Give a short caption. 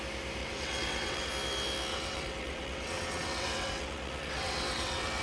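Table saw running, its blade cutting a shallow groove lengthwise along a board fed against the fence.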